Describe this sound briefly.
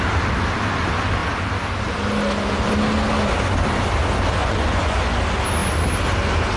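Jet engines of a four-engine Boeing 747 running loud just after touchdown on the landing rollout, a steady rush with a low hum.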